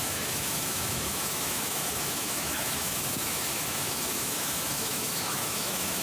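Steady hiss of water spray falling into the penguin pool, with a faint tick or two about two and a half seconds in.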